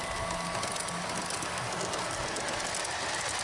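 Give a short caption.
G-scale model train rolling along garden-railway track.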